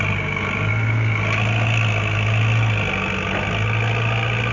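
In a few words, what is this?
truck engine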